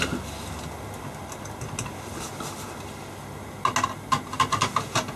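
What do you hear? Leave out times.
Nut driver clicking and ticking on the hex nuts of an IEEE-488 connector on a metal instrument back panel as they are undone.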